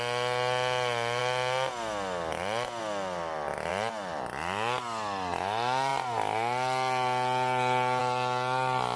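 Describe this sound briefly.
STIHL gasoline chainsaw running at high revs while ripping lengthwise through a coconut log. The engine pitch dips and recovers again and again as the chain bites into the wood.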